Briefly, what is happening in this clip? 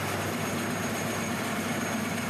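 1M61P metal lathe running steadily, its three-phase motor fed from single-phase 220 V through run capacitors, with a constant motor and gearbox hum while the spindle turns a metal tube under the cutting tool.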